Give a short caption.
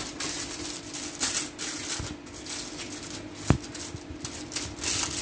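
Aluminium foil crinkling and crackling in irregular bursts as hands fold and crimp it around a fish parcel.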